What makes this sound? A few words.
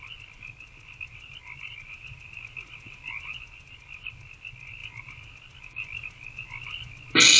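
barn owlet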